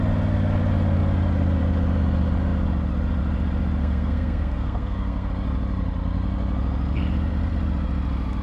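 Triumph Tiger 900 Rally's three-cylinder engine idling steadily.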